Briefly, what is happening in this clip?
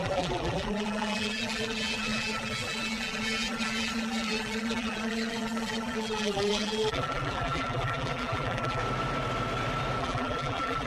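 Fire engines running steadily with a constant high whine.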